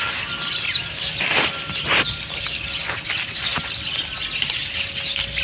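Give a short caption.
Scattered rustling, scraping and clicking of a husky puppy moving about on dry leaves and dirt, with faint bird chirps.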